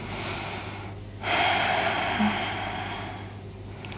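A woman taking a slow deep breath: a faint inhale, then a long audible exhale starting about one and a half seconds in and slowly fading away.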